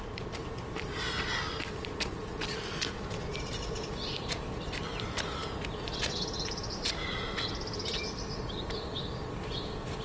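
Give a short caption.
Small birds chirping against a quiet outdoor background.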